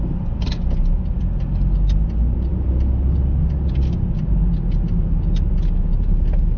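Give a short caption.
Car driving slowly, heard from inside the cabin: a steady low rumble of engine and tyres, with scattered light clicks.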